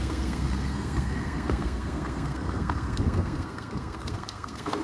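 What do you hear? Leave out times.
A horse's hooves clattering fast and evenly on asphalt as a mare moves in the big revaal, the smooth ambling gait of Indian horses.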